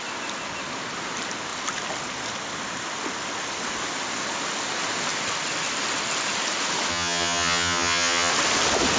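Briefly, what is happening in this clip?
River water rushing steadily.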